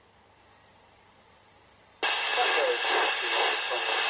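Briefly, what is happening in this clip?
A UK FM CB radio's loudspeaker receiving a mobile station's transmission.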